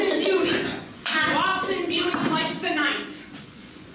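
Voices on stage, speaking or vocalising, with a single sharp clap about a second in.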